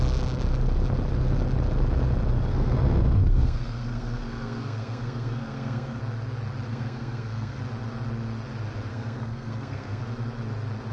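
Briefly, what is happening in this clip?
Steady hum of a multirotor drone's propellers, picked up by its onboard camera, with wind buffeting the microphone.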